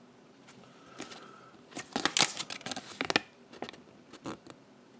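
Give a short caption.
Kinder Surprise paper leaflets rustling and crackling and small plastic toy pieces clicking as they are handled on a table: several clusters of short crackles and clicks.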